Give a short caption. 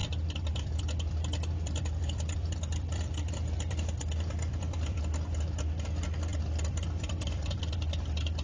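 Muscle car engine idling with a steady low rumble while stopped.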